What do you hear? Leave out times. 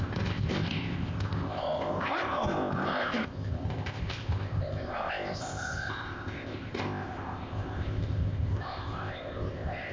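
Futsal ball being kicked and bouncing on a hard gym floor, in scattered thuds, under bouts of calling and shouting voices that carry through the gym.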